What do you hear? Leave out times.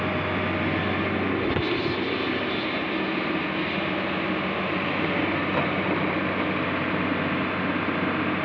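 Cat 160M motor grader's diesel engine running steadily with a low hum, heard close from the machine.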